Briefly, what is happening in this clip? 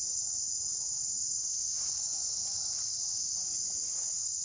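Loud, steady, unbroken drone of insects, with faint short squeaky calls from the macaques underneath.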